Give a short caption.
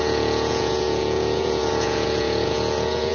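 Backpack brush cutter's small petrol engine running at high speed while its blade cuts through grass and weeds. The engine note wavers up and down as the blade takes load.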